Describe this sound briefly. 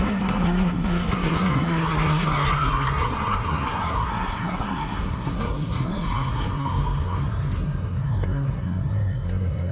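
Sport motorcycle's engine running at highway speed, with heavy wind noise on the helmet microphone.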